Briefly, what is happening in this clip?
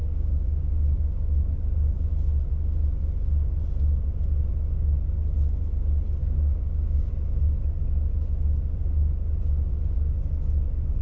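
Coach's diesel engine running with a steady low rumble, heard from inside the passenger cabin while the coach creeps slowly through the yard.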